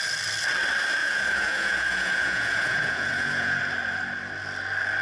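Drag-racing car engine at full throttle on the strip, a loud steady engine noise that cuts off suddenly at the end.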